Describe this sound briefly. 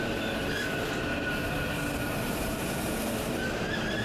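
SEPTA Silverliner V electric train rolling over a crossover at speed, a steady rumble with short, high wheel squeals that come and go as its flanges grind through the switches and curves.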